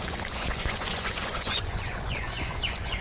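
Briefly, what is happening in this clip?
Fish curry simmering in an iron wok over a wood fire: a steady bubbling fizz with a few sharp pops.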